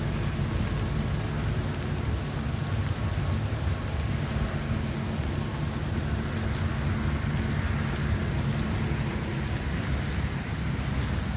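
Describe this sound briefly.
Steady rain falling, heard as an even hiss and patter.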